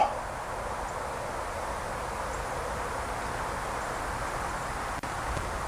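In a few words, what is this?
bird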